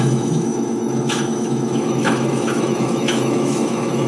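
Small CNC lathe threading a 5/8-11 thread at a slow 100 RPM spindle speed, its 1 hp three-phase spindle motor on a vector drive giving a steady hum with a faint high whine, and a few light ticks about once a second.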